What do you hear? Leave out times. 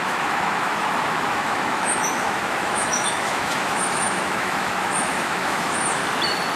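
Birds chirping: many short, high chirps repeated in runs over a steady background hiss.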